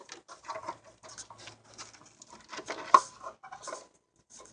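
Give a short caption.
Handling noises from fitting the new oil filter back into its housing: irregular rustles, scrapes and small clicks.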